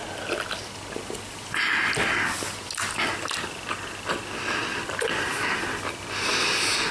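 A person biting and chewing a slab of rubbery Emmentaler cheese, with wet mouth clicks. A louder hiss comes about one and a half seconds in and again near the end.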